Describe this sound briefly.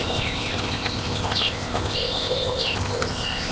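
Felt-tip marker squeaking and scratching on paper as it colours in, in faint, irregular short strokes.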